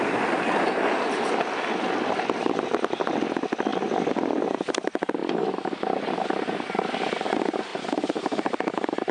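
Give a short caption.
Steady rushing noise of a downhill ski run: wind buffeting the microphone of a hand-held camera and skis hissing over the snow.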